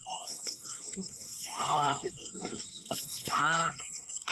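Field crickets chirping steadily in a fast, high trill. Two short, drawn-out voiced sounds come about two and three and a half seconds in, and a sharp knock near the end.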